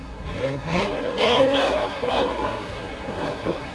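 A BMW sedan's engine revving up as it accelerates, its pitch climbing over about two seconds and then settling to a lower, steadier note.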